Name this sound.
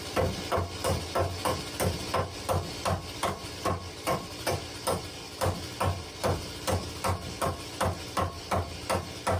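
hammer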